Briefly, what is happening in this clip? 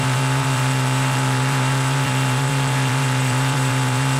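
Small floatplane's engine running steadily while taxiing on the water: a loud, even engine drone with a low hum that holds one pitch throughout, with no revving.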